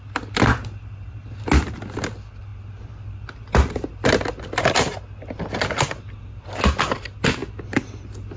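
A plastic VHS clamshell case and its cassette being handled: about a dozen sharp plastic clicks and knocks, irregularly spaced, as the case is opened, the cassette lifted out and the case set back down on a stack of other cased tapes.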